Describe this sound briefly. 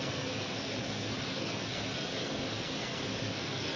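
Gravel pouring down a chute in a steady, even rush, with no single stones standing out.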